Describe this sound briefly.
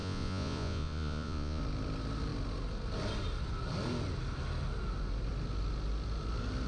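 Sport motorcycle engine accelerating in traffic.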